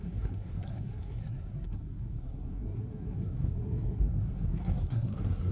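Mk4 Ford Focus 1.5-litre diesel engine running at low revs as the car is driven slowly and turned, heard from inside the cabin as a steady low drone.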